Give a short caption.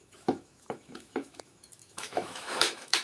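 Spoon scraping through thick pickle on a bamboo winnowing tray, and the pickle being pressed into a plastic jar. The scrapes come in irregular bursts, with sharp clicks and taps in between.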